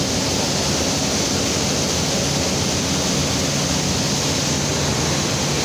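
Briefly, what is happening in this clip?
Vibro separator running: a steady machine hum under a loud, even rush of grain pouring from its outlet chute into a bucket.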